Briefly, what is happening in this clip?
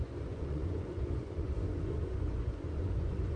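Steady low rumble and hum of a kitchen, with mushrooms and diced vegetables being stir-fried in a steel wok with a wooden spatula.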